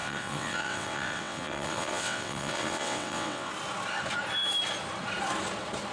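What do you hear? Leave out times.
Automated side-loader garbage truck running at the curb while its hydraulic arm grips a wheeled trash cart, lifts it and tips it. Engine and hydraulics run steadily under repeated metallic clanks and knocks from the arm and cart.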